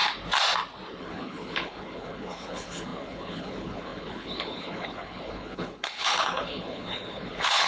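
Toy foam-dart rifle being loaded and fired, with sharp plastic clacks of its spring mechanism: two near the start and a cluster in the last two seconds.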